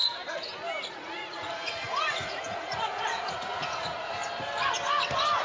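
Basketball shoes squeaking on a hardwood court, many short squeals in quick succession as players cut and stop, over steady arena crowd noise.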